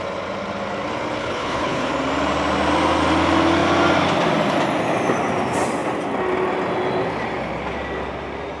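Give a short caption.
Heavy bulk tanker truck with a tank trailer driving past close by.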